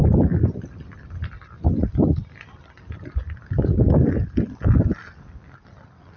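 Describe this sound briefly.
Irregular gusts of wind rumbling on the microphone.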